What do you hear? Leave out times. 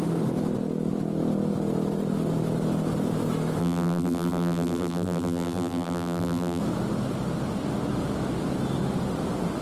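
Steady traffic and engine noise.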